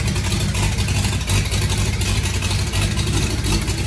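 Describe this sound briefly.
Rebuilt 292 Chevrolet inline six-cylinder engine running steadily at idle.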